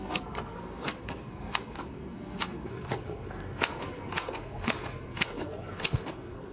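Hand shears cutting long grass: a run of about ten crisp snips, roughly one every half to three-quarters of a second.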